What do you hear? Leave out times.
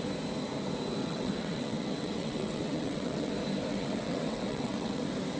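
Steady whine and rumble of an aircraft gas turbine running at the aircraft, with high steady whistling tones over the rumble.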